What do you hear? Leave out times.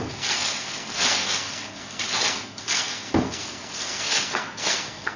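Paper wrapping rustling and crinkling as a pair of Adidas Dame 4 basketball shoes is lifted out of a shoebox.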